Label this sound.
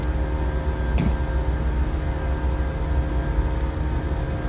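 fire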